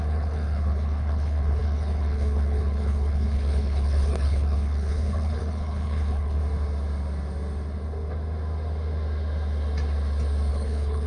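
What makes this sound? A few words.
excavator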